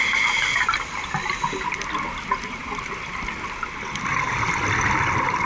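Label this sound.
scuba bubbles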